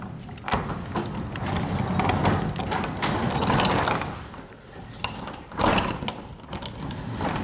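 Sectional overhead garage door rolling down its tracks, the rollers rumbling in two long stretches with one sharp clack about six seconds in.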